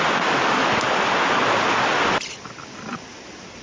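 Steady rush of a river's flowing water, cutting off abruptly about two seconds in to a much quieter background with a few faint ticks.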